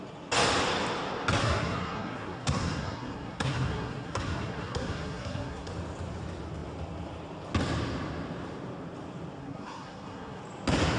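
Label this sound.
basketball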